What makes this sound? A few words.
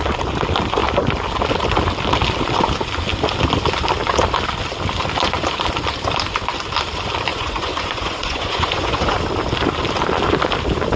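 wind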